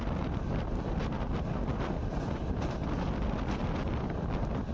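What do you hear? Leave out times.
Wind rushing over the microphone at the open door of an express train running at speed. The rumble of the coach's wheels on the rails runs underneath, with a few faint ticks.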